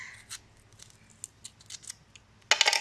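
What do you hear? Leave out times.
Electric blender (mixer-grinder jar) grinding chopped tomato, coriander and spices into a wet masala paste.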